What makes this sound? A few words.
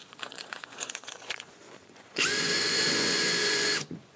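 cordless drill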